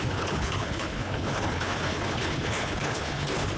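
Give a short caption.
Scattered sharp clicks and taps from hand work on a 1964 Thunderbird's trunk lid hinges while the lid is being fitted and its bolts started, over a steady background hum.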